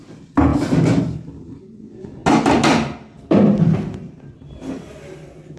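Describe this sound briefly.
Wooden rolling pin and rolling board being handled: a series of sharp knocks and scrapes that each fade quickly.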